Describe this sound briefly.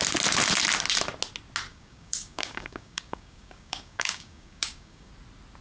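Crinkling of a large clear plastic bag of jelly sweets being handled.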